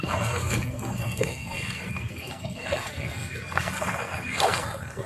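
Seawater lapping and splashing softly at the shoreline, in irregular small slaps over a steady low rumble.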